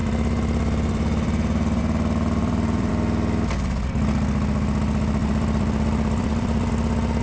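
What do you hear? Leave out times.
Harley-Davidson Heritage Classic 114's Milwaukee-Eight V-twin running loud through Rinehart exhaust pipes while riding. The engine pulls up through the gears.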